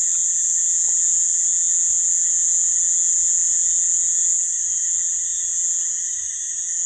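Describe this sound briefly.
Steady night chorus of frogs and insects: a continuous high-pitched shrill, unbroken throughout.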